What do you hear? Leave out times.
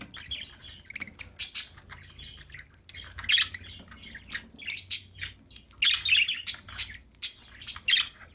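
Several pet budgerigars (parakeets) chirping and chattering to each other, a near-continuous stream of short, high calls.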